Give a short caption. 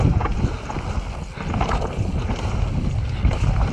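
Cube Stereo mountain bike riding fast down a rough dirt trail: tyres on dirt and roots, with the frame and chain clattering and knocking over the bumps. Wind rushes over the camera microphone throughout.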